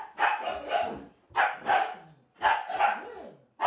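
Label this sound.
dog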